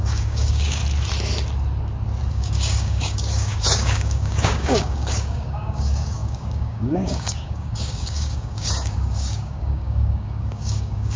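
Open-air ambience: a steady low rumble with scattered faint clicks, and two brief faint voice-like sounds about four and a half and six and a half seconds in.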